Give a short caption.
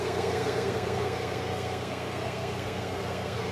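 Engine of a Chance Rides miniature park train locomotive running with a steady, even drone.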